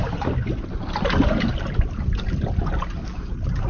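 Water splashing and lapping around a small fishing boat, in small irregular splashes.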